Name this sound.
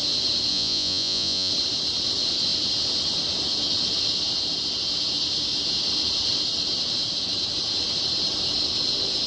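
cicada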